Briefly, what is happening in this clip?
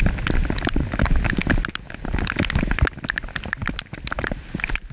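Heavy rain: drops striking the camera as many sharp, irregular taps over the hiss of rainfall.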